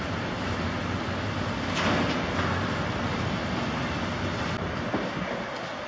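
Carcass cart loaded with metal feeder pans rolling over a slatted barn floor, against a steady rushing background noise, with a brief louder rush about one and a half seconds in.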